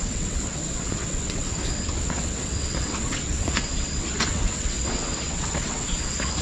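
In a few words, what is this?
insect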